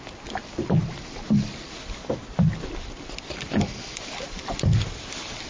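Water slapping against the hull of a small boat at sea: a series of short low thumps, roughly one a second, the loudest near the end, over a faint hiss.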